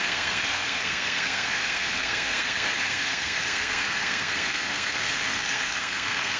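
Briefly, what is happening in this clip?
Several battery-powered toy trains running at once on plastic track, their small motors and gearboxes giving a steady high-pitched whirring hiss with the rattle of wheels and wagons on the track.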